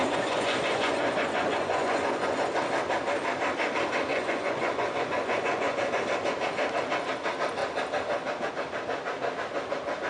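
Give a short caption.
Steam train pulling away.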